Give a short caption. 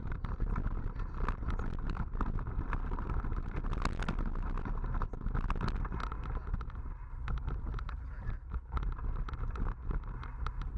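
Wind buffeting an action camera's microphone while a mountain bike rolls fast over a dirt forest trail. Tyre noise and the rattle of the bike and camera mount run underneath, with frequent sharp knocks from bumps and roots.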